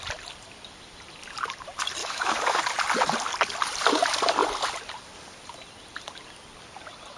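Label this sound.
fish splashing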